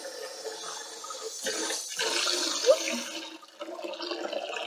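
Water sloshing in a stainless-steel sink as a deep fryer's pan is scrubbed by hand in soapy water, rising and dipping unevenly.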